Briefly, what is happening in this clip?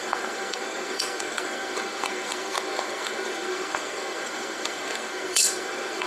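Small screwdriver clicking and scraping against the screws of a plastic Logitech MX mouse as it is taken apart.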